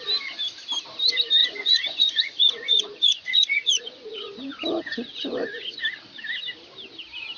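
Ducklings peeping continuously, many short high peeps overlapping in quick succession, with a couple of lower calls about five seconds in.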